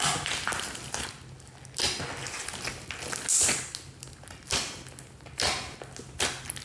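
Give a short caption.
Fluffy slime mixed with foam beads being squished and kneaded by hand, giving irregular sharp crackles and pops of trapped air and beads.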